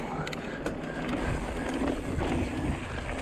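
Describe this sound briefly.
Hardtail mountain bike descending a dirt trail: tyres rolling over the ground with a steady rush of wind on the microphone, and scattered knocks and rattles from the bike over bumps.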